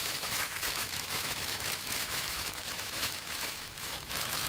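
Thin plastic bag crinkling faintly and irregularly as a baked donut is shaken inside it, coating it in cinnamon sugar.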